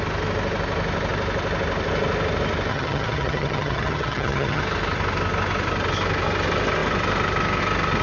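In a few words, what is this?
vehicle engine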